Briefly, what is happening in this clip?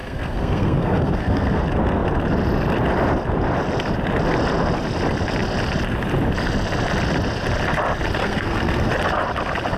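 Wind buffeting the microphone as a mountain bike rolls fast down a dirt trail, with tyre noise and scattered knocks and rattles from the bike over bumps.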